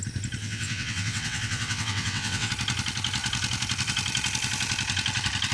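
A small engine running steadily at idle: a low hum with a fast, even pulsing that does not change.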